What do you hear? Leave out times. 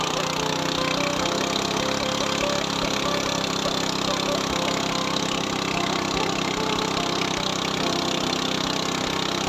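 Small boat's motor running steadily, driving a narrow wooden longboat along a river.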